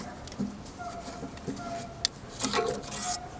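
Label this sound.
charcoal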